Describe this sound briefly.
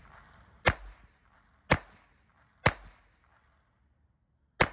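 Tanfoglio GT-27 .25 ACP semi-automatic pocket pistol firing six shots, each a sharp report with a short echo.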